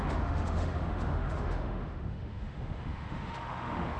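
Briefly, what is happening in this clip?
Road traffic with double-decker buses and cars passing one after another, each engine and tyre noise swelling and fading.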